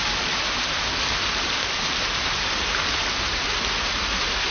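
Steady hiss of a small gas camp burner with a few faint crackles.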